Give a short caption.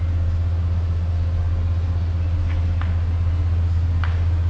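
A loud, steady low hum with a few short, light clicks scattered through it.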